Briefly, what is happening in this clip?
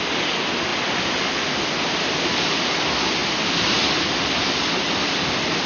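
Steady outdoor rushing noise that swells a little now and then, with a steady high hiss above it; the foraging sparrow makes no call that can be heard.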